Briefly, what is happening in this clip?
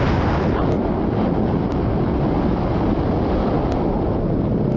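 Steady rushing roar of wind and aircraft engine coming in through the open jump door of a skydiving plane in flight, buffeting the microphone.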